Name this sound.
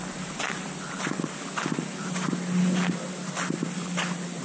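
footsteps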